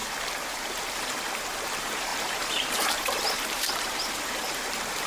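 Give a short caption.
Shallow rocky stream trickling steadily.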